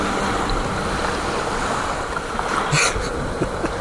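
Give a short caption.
Steady wash of sea surf and wind.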